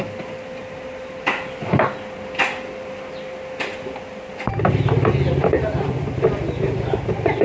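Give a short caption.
Scattered light clicks and knocks of a rice cooker being handled.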